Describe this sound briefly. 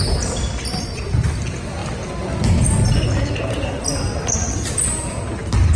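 Basketball game sounds in an echoing gym: a basketball bouncing on the hardwood floor, sneakers squeaking and players shouting.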